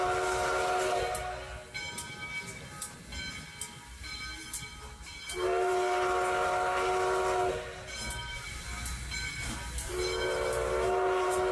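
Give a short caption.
Steam locomotive chime whistle blown for a road grade crossing: four long blasts and two short ones, each a steady multi-toned chord, over the train's low running rumble.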